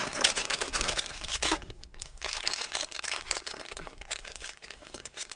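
Plastic food packaging crinkling as bags of ingredients are handled and emptied, busiest and loudest in the first two seconds, then lighter and sparser.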